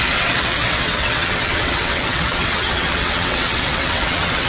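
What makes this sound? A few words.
car wash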